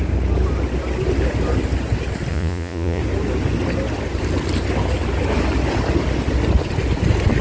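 Wind buffeting the microphone over a low, steady rumble.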